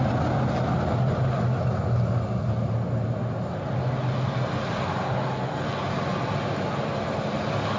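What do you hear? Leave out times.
Diesel dump trucks hauling stone on a long uphill road.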